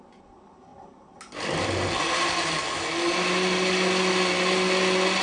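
A click about one and a half seconds in, then an electric countertop blender starts and runs steadily, pureeing watermelon chunks with water in its glass jar.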